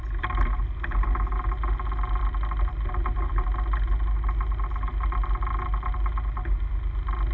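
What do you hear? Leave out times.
Steady noise of a sportfishing boat at sea: motor drone and water washing along the hull, with heavy low wind rumble on the microphone. The noise swells and eases several times.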